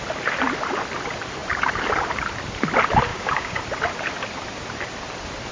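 Water splashing as a hooked wels catfish thrashes at the surface: a run of irregular splashes, loudest about two and a half seconds in, then dying away.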